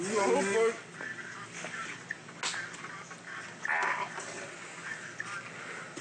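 A man's strained, wavering vocal cry in the first second, a sharp click a little over two and a half seconds in, and a short harsh burst about four seconds in.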